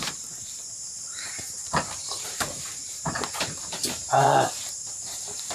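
Steady high-pitched drone of forest insects, with a few light knocks and a short voice about four seconds in.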